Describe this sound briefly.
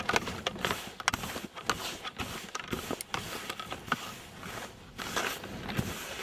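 Skis scraping and crunching over rough, tracked snow at speed: an uneven hiss with louder crunches now and then.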